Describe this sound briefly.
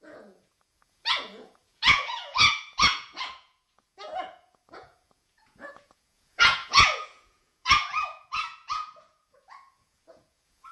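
A puppy barking in high-pitched yaps, in short clusters with quiet gaps between, at its own reflection in a mirror.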